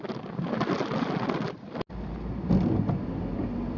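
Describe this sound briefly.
Strong wind gusting across the microphone over heavy storm surf.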